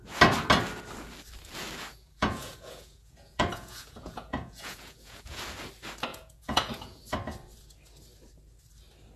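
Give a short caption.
Irregular metallic clunks, knocks and scraping as a Honda Prelude CV axle is worked into place against the front suspension parts.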